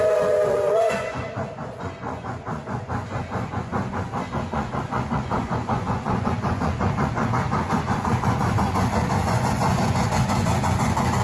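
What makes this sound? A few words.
steam train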